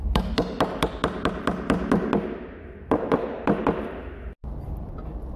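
Rapid run of sharp knocks or taps, about four a second: nine strikes, a short pause, then four more, each with a brief ringing tail.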